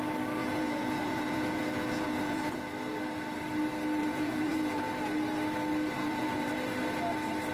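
Boeing 757's Rolls-Royce RB211 turbofan engines running steadily on the ground, heard from inside the cabin as an even rush with several steady whining tones that hold their pitch.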